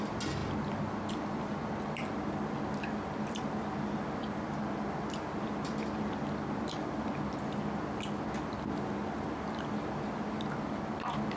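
Eating curry rice with a metal spoon from a bowl: chewing and small clicks and scrapes of the spoon against the bowl, the sharpest clink about eleven seconds in, over a steady low hum.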